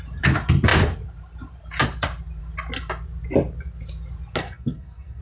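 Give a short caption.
Door being opened and handled, most likely the RV's: a string of sharp clicks and knocks.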